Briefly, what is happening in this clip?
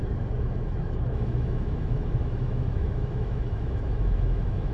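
Steady rumble of an idling vehicle and passing road traffic, heard from inside a truck's cab.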